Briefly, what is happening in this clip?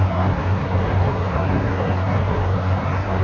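Laminar airflow cabinet's blower running: a steady low hum under an even hiss of moving air.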